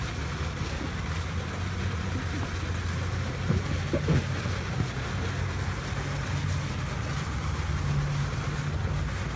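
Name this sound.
sprinkler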